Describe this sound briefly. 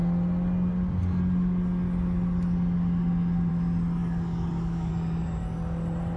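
2017 Subaru WRX's turbocharged 2.0 L flat-four, heard from the cabin while driving.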